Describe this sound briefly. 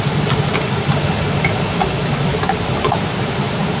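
A cat eating from a plastic tub: faint, scattered clicks.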